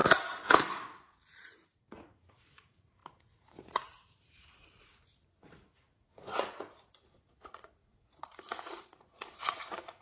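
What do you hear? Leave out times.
Crinkling and rustling of plastic packaging and the clicks of small plastic cases being opened as sequins and glitter are tipped out, in short irregular bursts.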